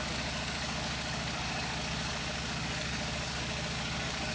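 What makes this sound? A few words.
sawmill machine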